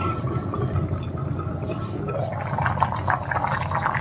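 Curry gravy simmering in a pan: faint, irregular bubbling and popping, with a few light ticks in the second half.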